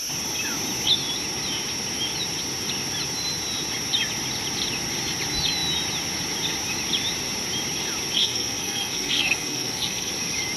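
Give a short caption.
Natural bush ambience: many short bird chirps and calls over a steady high-pitched insect drone and a low background hiss.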